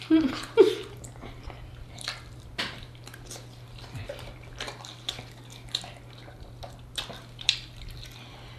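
Mouth sounds of two people gnawing chicken wings: scattered wet clicks, smacks and bites as meat is stripped off the bones, with a brief murmur about half a second in. A faint steady low hum runs underneath.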